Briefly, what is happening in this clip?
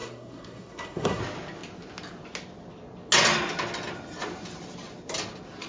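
Electric range's oven control panel beeping as its keys are pressed: one beep.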